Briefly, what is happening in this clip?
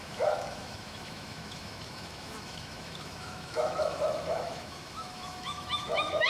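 Šarplaninac puppies whining and yipping.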